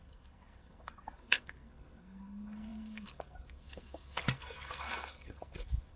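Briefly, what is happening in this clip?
Small clicks and rustles of fishing tackle being handled as a bait of luncheon meat goes on the hook.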